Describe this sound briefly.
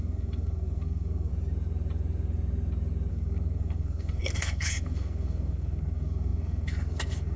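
Steady low hum of a semi truck's idling diesel engine heard inside the cab.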